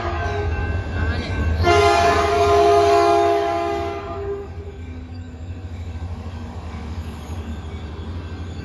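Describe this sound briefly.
Caltrain diesel commuter train pulling out, its locomotive running with a loud, steady low rumble.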